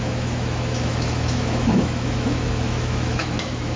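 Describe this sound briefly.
Wooden spatula stirring in a stainless steel pot of mushrooms in sauce, with several short knocks of the spatula against the pot, over a steady low hum.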